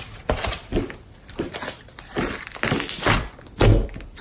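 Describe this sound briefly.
Glossy slime being kneaded, stretched and pressed by hand: a stream of irregular wet crackles, squelches and pops, coming in bursts with a few short pauses.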